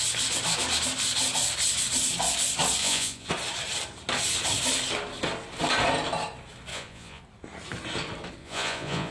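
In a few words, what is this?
sandpaper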